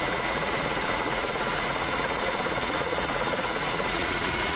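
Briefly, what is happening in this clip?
Steady helicopter engine and rotor noise with a high turbine whine, heard from the aircraft.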